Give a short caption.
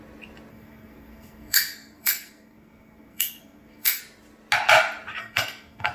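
Irregular sharp metallic clicks and clacks of Zippo lighter inserts being pulled out of and pushed back into their metal cases, with a few quick clusters of clicks.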